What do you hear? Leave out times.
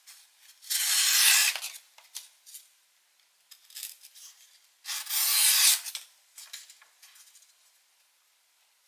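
Sanrenmu 7063 folding knife slicing through sheets of paper.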